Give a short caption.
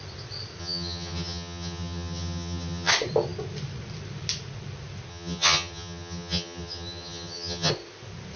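Sharp, irregularly spaced plastic clicks as a small flathead screwdriver pries the Samsung Galaxy S1's plastic bezel up and its retaining clips snap free.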